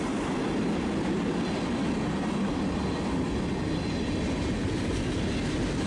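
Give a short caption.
Cars of a mixed freight train rolling steadily past.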